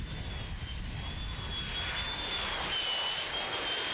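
F-35 Lightning II fighter jet's Pratt & Whitney F135 engine running at high power on takeoff: a steady rush of jet noise with a high whine that wavers slightly in pitch. Near the end the sound jumps suddenly louder, and the whine sits lower.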